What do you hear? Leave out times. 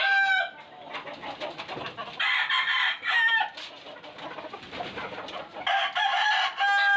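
Gamecock roosters crowing again and again.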